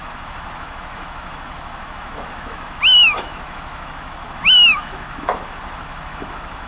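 Two short, high animal calls about a second and a half apart, each rising then falling in pitch, over a steady background hiss.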